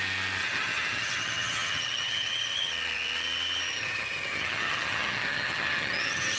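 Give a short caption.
A drone's electric motors and propellers heard from its onboard camera.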